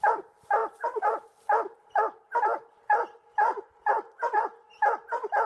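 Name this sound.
dog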